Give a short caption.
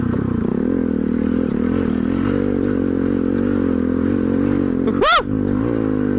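Crossfire XZ250RR motorcycle engine running steadily while it is ridden over a rough dirt track.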